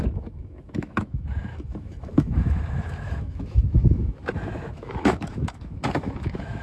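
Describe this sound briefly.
Metal hand tools and boat hardware clinking and knocking as they are handled: an irregular string of sharp clanks and rattles over a low rushing background.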